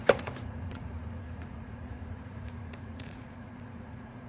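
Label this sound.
heat gun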